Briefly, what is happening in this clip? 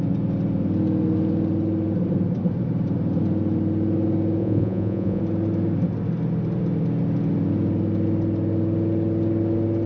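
Chevrolet Corvette C5's 5.7-litre V8 through a Corsa exhaust, driving at steady low revs for most of the time.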